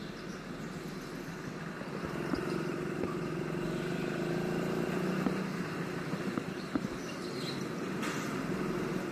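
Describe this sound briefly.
Go-karts running.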